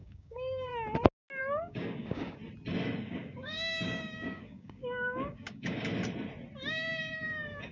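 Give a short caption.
Kitten meowing over and over, about eight drawn-out, rising-and-falling meows, one after another.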